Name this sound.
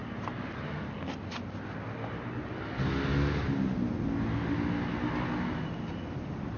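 vehicle engine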